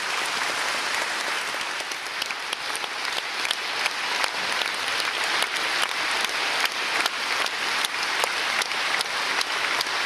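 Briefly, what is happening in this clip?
Large theatre audience applauding at a curtain call.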